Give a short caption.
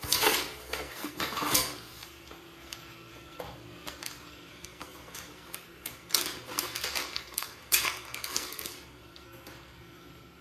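Plastic packaging crinkling and rustling as it is handled by hand, in two spells of quick irregular crackles.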